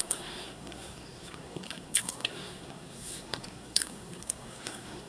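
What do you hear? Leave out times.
Close-miked chewing of a fried hush puppy, with sharp mouth clicks scattered throughout.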